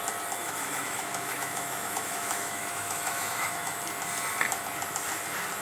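Corded electric pet clippers running steadily as they shave through a dog's long coat, with one sharp click about four and a half seconds in.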